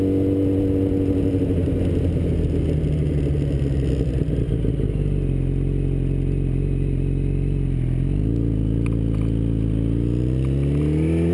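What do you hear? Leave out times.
Yamaha FZ1 sport motorcycle's engine, heard from the rider's helmet over the rush of wind.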